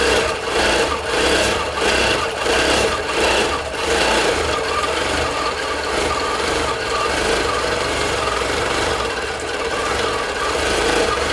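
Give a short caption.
Bernina longarm quilting machine stitching in stitch-regulated mode, its needle running in a fast continuous chatter.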